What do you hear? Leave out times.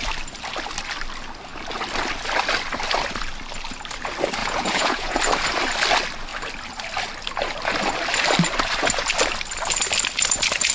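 Shallow creek water trickling and running over rocks while dogs wade through it, their legs splashing irregularly in the water.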